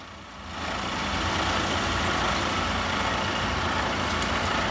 Sound effects > Vehicles
Bus sound in tampere hervanta finland